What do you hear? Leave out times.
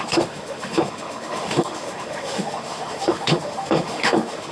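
Silicone spatula folding meringue into cake batter in a glass bowl.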